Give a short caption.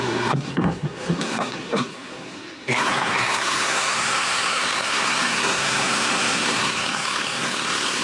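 Clatter and knocks of a corded Milwaukee Sawzall reciprocating saw being handled and lifted from its plastic case.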